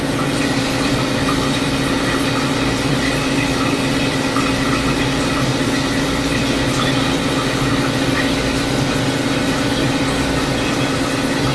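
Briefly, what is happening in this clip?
Aquarium filter running: a steady hum with a constant watery hiss of circulating water.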